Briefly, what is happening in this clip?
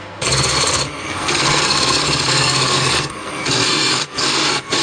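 Wood lathe running with a steady low hum.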